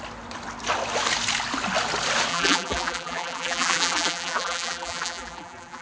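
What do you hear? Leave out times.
Water splashing from a swimmer doing front crawl, in several bursts of strokes with quieter stretches between.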